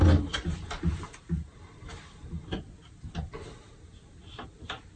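Paperboard jigsaw puzzle pieces tapping and clicking on a tabletop as hands sort and set them down: irregular light clicks, with a soft thump just after the start.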